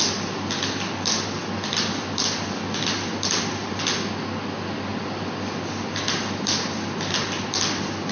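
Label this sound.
servo motor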